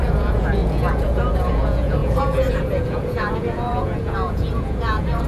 Taipei, Taiwan - in the MRT train
Datong District, Taipei City, Taiwan, 27 October, 16:48